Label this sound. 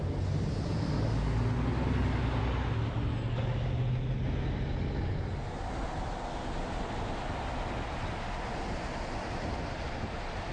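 truck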